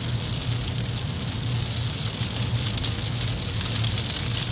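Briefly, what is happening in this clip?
Car cabin noise at motorway speed: a steady low drone from engine and tyres.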